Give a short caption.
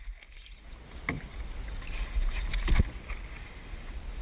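Wind rumbling on a boat-mounted camera's microphone while a 49er skiff is rigged on the dock, with occasional sharp knocks and clanks from the mast and fittings.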